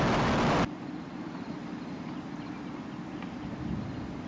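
Falcon 9 liftoff roar from its nine Merlin first-stage engines, heard from a distance, for about the first second. It cuts off abruptly and leaves a much quieter steady low hum.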